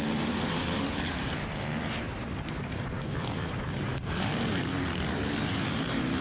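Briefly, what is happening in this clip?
KTM dirt bike engine accelerating hard off a motocross start, its pitch repeatedly climbing and dropping as it revs and shifts up, with the other dirt bikes of the pack running close by.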